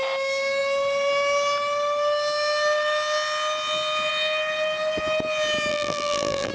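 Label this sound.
fire siren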